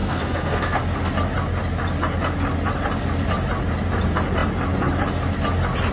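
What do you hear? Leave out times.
Radio-controlled model construction machines running: a steady low motor and hydraulic-pump hum with a fast, even rattle as a hydraulic RC JCB excavator works its arm beside an RC Cat bulldozer.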